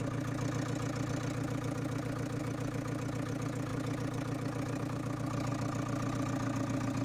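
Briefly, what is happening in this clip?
Engine idling steadily, an even low running note that stays at one speed.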